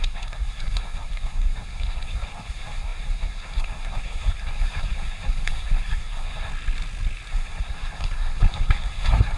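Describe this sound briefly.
Mountain bike rolling fast down a dirt singletrack, heard as a constant low rumble and wind buffeting on the rider-mounted camera's microphone, with a few sharp knocks as the bike rattles over bumps.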